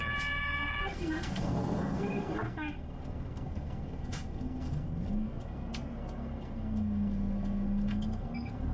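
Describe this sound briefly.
Diesel city bus engine running, heard from inside the cabin as the bus pulls away and drives on.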